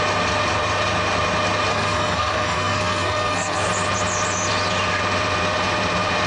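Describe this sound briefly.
Metal lathe spinning up.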